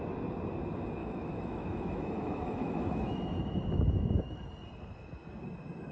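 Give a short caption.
R160A-2 subway train pulling into an underground station, a heavy rumble that builds as it comes in.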